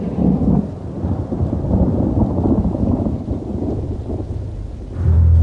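Thunder rumbling in long rolls over rain, loudest about half a second in; a louder low swell comes in near the end.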